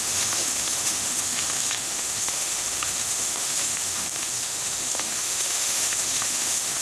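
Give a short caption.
Battered pieces of karaage deep-frying in a pan of hot oil: a steady sizzling hiss dotted with fine crackles and pops.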